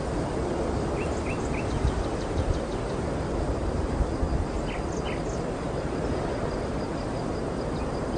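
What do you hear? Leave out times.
Wind blowing over an open barley field, a steady rushing, with short bird chirps scattered through it and a thin, steady high-pitched tone.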